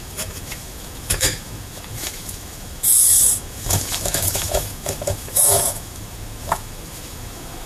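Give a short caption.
Small metal and plastic model-engine parts being handled: separate clicks and light knocks as pieces are picked up and set down.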